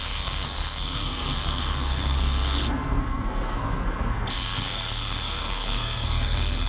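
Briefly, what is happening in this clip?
Electric tattoo machine buzzing steadily as the artist tattoos skin.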